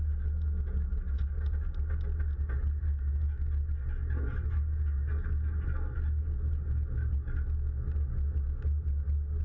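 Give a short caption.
1982 GMC 3500 crew cab 4x4 pickup driving at road speed, heard from a camera mounted on the truck.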